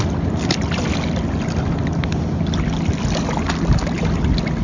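Small waves lapping on a pebbly river shore, with a steady low rumble of wind on the microphone and a few light clicks.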